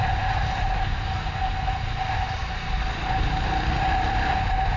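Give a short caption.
Motorcycle riding in traffic: its engine running under wind and road noise on the bike-mounted camera's microphone, with a steady whine throughout.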